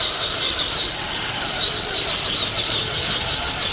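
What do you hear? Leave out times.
A machine running steadily with a high, wavering squeal.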